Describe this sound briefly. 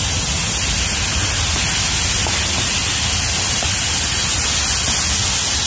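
Marinated sirloin steak sizzling on a hot flat-top griddle.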